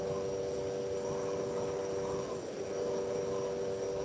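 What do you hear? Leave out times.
A few faint, sharp computer mouse clicks.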